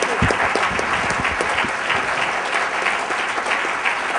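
Audience applauding, a dense, steady patter of many hands clapping, with a dull thump about half a second in.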